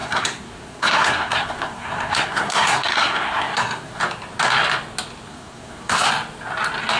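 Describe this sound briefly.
LEGO Technic pinball machine in play.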